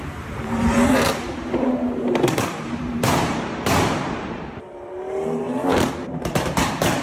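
BMW M140i's B58 turbocharged straight-six revving hard in a tunnel. The engine note rises several times, broken by sharp exhaust cracks and bangs that echo off the walls, several in quick succession near the end.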